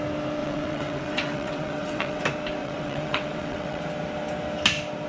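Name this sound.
arc welder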